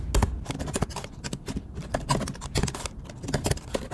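Typing on a computer keyboard: a run of irregular key clicks, with a few sharper strokes standing out.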